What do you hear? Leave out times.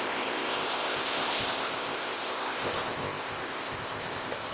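Black Sea surf washing onto the beach in a steady hiss of breaking waves, with wind buffeting the microphone now and then.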